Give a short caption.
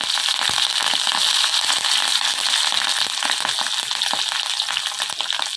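Seasoning of curry leaves and cut aromatics sizzling in hot oil in a small pan.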